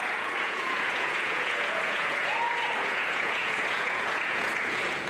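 Audience applauding steadily, with a few faint voices over the clapping.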